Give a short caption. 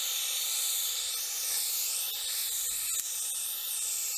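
Paint spray gun hissing steadily while spraying white paint.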